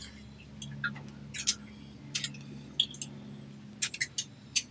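Light, irregular metallic clicks and ticks from a silverware spring-hinge bracelet, its flatware handles and coiled steel spring knocking together as it is bent by hand. The clicks come more often near the end.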